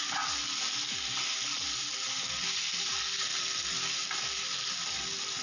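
Masala-coated chicken pieces frying in oil in a pan, with a steady sizzle and a metal spatula scraping and turning them in a regular rhythm of nearly three strokes a second.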